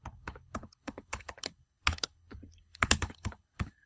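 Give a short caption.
Typing on a computer keyboard: an irregular run of key clicks as an email address is entered.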